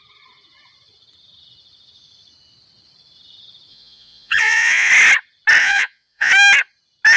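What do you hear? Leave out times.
Female junglefowl cackling ('kek-kek') call, played loud as a lure for males.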